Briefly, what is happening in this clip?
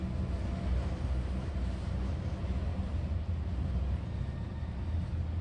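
M31 tram running, heard from inside the car: a steady low rumble of the wheels and running gear.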